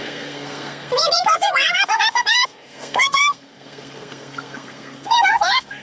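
High-pitched squeals from people climbing, in wavering wordless bursts: a long run of them about a second in, a short one in the middle, and another near the end.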